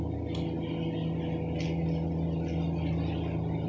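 Steady low engine hum, like a vehicle idling, with a single sharp click about half a second in that fits a lighter being flicked.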